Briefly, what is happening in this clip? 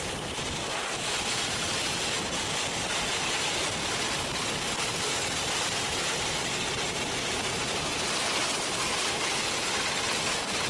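Racing kart engine heard from an onboard camera, running steadily at speed along the straight.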